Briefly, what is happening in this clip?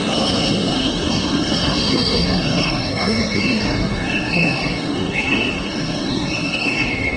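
Passenger coaches of an Indian Railways express rolling slowly past as the train departs, their wheels squealing in high, wavering screeches over a low steady rumble.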